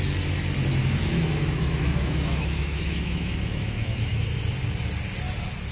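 A motor vehicle's engine running with a low, steady rumble that slowly fades. Faint high chirping joins about halfway through.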